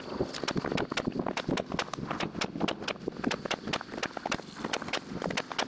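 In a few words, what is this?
lumber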